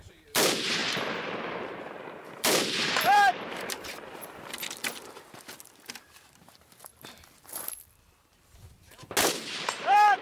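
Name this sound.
rifle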